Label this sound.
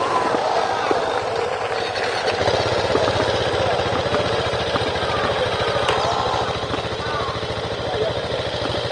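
motorcycle engine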